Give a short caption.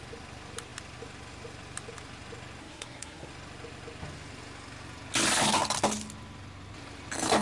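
A car tyre slowly crushing hard objects on concrete: a run of separate crunches and sharp cracks with metallic clinking and scraping, as it rolls over steel nails and a metal ladle.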